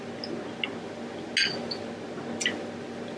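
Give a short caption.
Close-up eating sounds.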